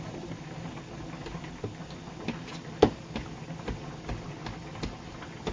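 Chef's knife chopping through a thin egg omelette sheet onto a cutting board: short, irregular knife taps, about one every half second to a second, the loudest about two and a half seconds in.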